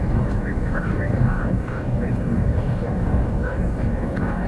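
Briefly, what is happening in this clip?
Steady road and engine rumble inside a car cruising at highway speed, with faint voice-like sounds in the background.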